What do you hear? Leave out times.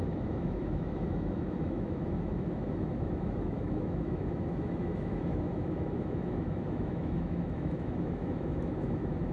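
Steady cabin noise of an Airbus A320 in flight, heard from a window seat over the wing while descending toward landing: the jet engines' drone and rushing airflow, with a faint steady high whine over it.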